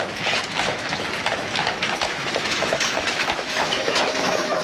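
Dense, continuous clatter and shuffling of many people moving together, with a steady run of knocks: footsteps and the jostling of armoured soldiers.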